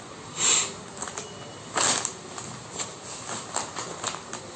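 Clothing and its clear plastic wrapping rustling as folded garments are handled and one is unfolded: a soft swish about half a second in, a sharp crackle about two seconds in, and light scattered clicks.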